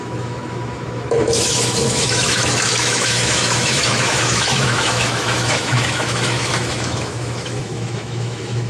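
Chicken broth poured from a steel pot through a mesh strainer into another pot: a sharp clink about a second in, then a steady splashing pour that tails off near the end.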